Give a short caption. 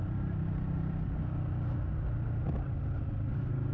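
Ducati Panigale 899's Superquadro V-twin engine running steadily at cruising speed.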